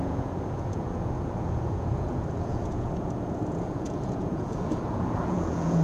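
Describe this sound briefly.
Car driven at speed, heard from inside the cabin: steady engine hum with tyre and road rumble.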